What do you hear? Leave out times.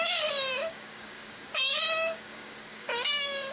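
Kitten meowing repeatedly.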